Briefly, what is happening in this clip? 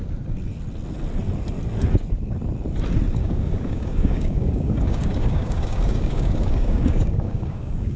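Wind rushing over the microphone of a mountain bike descending a dirt trail, with tyre rumble on the ground and a few sharp knocks over bumps.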